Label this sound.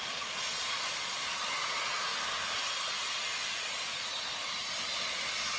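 steam locomotive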